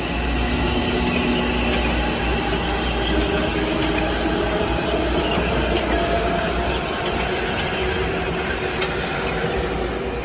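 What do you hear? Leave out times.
Metro-North commuter train running past on the rails, with steady wheel-and-rail rumble and a faint whine.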